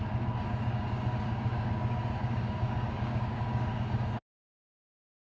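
A machine running with a steady hum, starting abruptly and cutting off suddenly near the end.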